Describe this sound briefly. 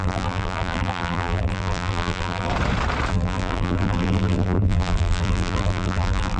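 Enduro mountain bike descending a rocky trail at speed: a steady rush of wind on the action camera's microphone, mixed with the rumble and rattle of tyres and bike over rocks.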